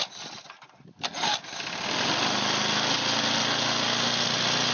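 Briggs and Stratton 3.5 hp mower engine being recoil pull-started: two quick pulls, catching on the second and then running steadily. This is the test run just after the diaphragm carburetor's diaphragm and seals were replaced.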